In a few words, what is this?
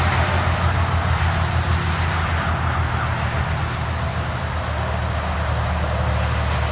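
train horn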